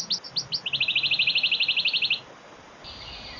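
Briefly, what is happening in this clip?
Wood warbler singing three songs. Each is a run of sharp high ticks that speeds up into a shivering trill, over a steady background hiss.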